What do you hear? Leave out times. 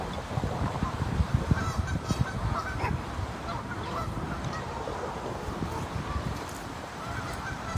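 A flock of Canada geese honking on and off over a steady low rumble.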